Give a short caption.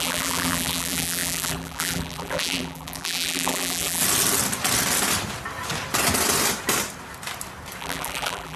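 Small fragments of shattered glass rattling and clinking as they are shaken around in a plastic tarp, with the tarp rustling.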